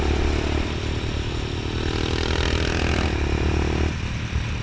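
Motorcycle engine running at road speed, with wind rushing over the microphone. About four seconds in, the engine note drops sharply.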